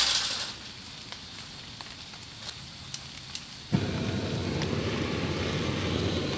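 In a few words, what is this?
gas torch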